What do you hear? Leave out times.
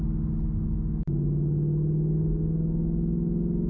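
Ford Mustang GT's V8 engine and exhaust under way at cruising speed, a steady deep drone over tyre and road rumble.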